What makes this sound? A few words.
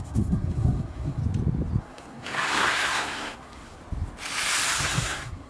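metal parts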